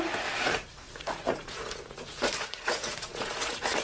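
Irregular crinkling and rustling of packaging as a cardboard kit box is opened and sheets of shrink plastic are pulled out, with scattered small clicks.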